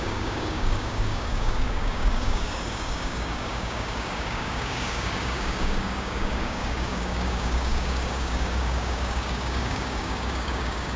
Building Site, Lesi Ukrainky Blvd, Kiev, Ukraine
While in Kiev, we stayed in a 4th floor apartment directly across the street from this building site. It's quite well along now and resembles the hotel building just along the street.
Schoeps CCM4Lg & CCM8Lg M/S in modified Rode blimp directly into a Sound Devices 702 recorder.
Edited in Wave Editor on Mac OSx 10.5
11 September 2009